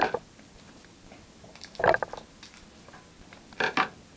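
A foil trading-card booster pack handled by hand: two loud, sharp handling noises about half a second and two seconds in, and a few fainter crinkles near the end.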